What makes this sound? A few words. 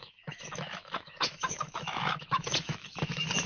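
bullock cart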